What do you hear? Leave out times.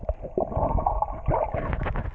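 Muffled underwater sound picked up through an action camera's waterproof housing: water swishing and gurgling around the camera as the snorkeler swims and moves it.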